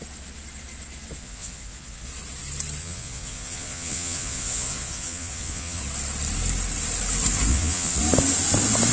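UAZ Patriot SUV wading through a stream, its engine pulling steadily under load and growing louder from about the middle, with water churning and splashing around the wheels near the end.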